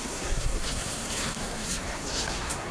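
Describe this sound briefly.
Water poured from a small camp frying pan onto the hot ashes of a campfire to put it out, trickling and splashing steadily.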